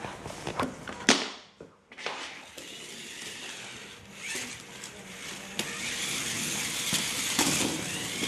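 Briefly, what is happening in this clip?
Small DC motors and gearbox of a Tamiya tracked robot chassis whining as it drives, the pitch wavering up and down as it speeds up and turns.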